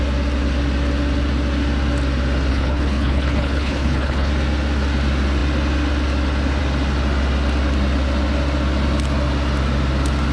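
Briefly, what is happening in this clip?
Heavily loaded log truck's engine running steadily under load as it crawls up a muddy slope, a low, even hum with no change in pace.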